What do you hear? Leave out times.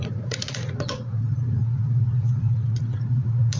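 Craftsman 1/2-inch click-type torque wrench clicking on a wheel lug nut.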